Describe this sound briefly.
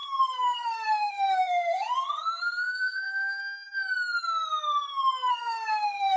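Fire truck siren wailing as the timer's alarm. Each cycle rises quickly to a high pitch, holds briefly.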